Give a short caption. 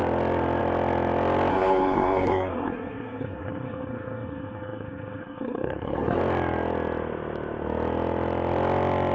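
ATV engine heard from the rider's seat, revving up hard as the quad accelerates, held at high revs.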